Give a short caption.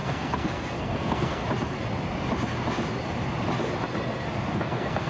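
Long container freight train passing through: loaded container flatcars rolling by with a steady rush and a repeated clickety-clack of wheels over the rail joints.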